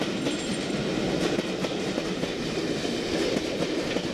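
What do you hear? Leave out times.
BR Standard Class 5 4-6-0 steam locomotive passing with its exhaust beating in a quick, even rhythm.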